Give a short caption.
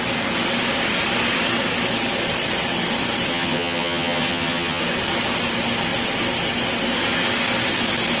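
Tattoo-removal laser firing, its handpiece giving a rapid run of small snapping ticks on the skin over the laser unit's steady machine whir.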